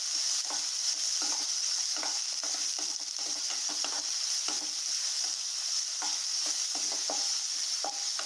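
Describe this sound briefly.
Chopped onions, green chillies and curry leaves sizzling in hot oil in a nonstick kadai, stirred with a wooden spatula that scrapes the pan in many short strokes over a steady high hiss. The onions are being sautéed until translucent.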